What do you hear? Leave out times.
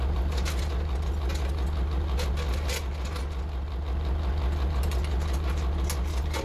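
Farm tractor engine idling steadily, with a few short sharp clinks and knocks as a chain is hooked up to a log at the tractor's rear.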